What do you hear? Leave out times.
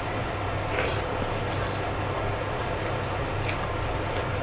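Fingers squishing and mixing rice with dal and mashed vegetables on a plate.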